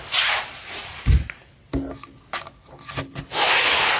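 Handling noises: scattered clicks and knocks, a dull thump just over a second in, then a brief scratchy rubbing rush near the end.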